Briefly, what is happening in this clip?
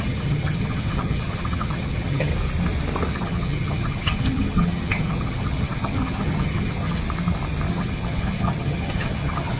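A hand squelching and sloshing thick batter in a clay pot, mixing it by hand.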